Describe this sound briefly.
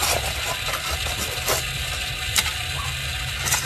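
Steel spade digging and scraping into damp soil and gravel.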